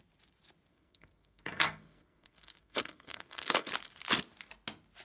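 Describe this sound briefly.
Plastic crinkling and crackling, with scattered sticky clicks, as a slime squeeze container and a plastic piping bag of clay are handled and squeezed.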